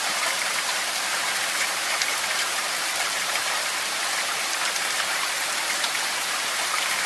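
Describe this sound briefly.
Heavy rain falling in a steady, dense hiss.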